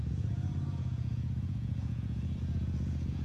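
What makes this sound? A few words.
vehicle engine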